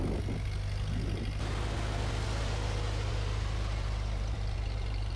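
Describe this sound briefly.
1948 Ford 8N tractor's four-cylinder flathead engine running steadily as the tractor drives close past, dragging a back blade through the dirt.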